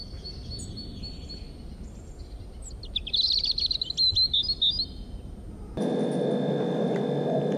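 Songbirds chirping and calling, with a loud, fast run of chirps about halfway through. Near the end the birdsong cuts off suddenly into a steady room hum.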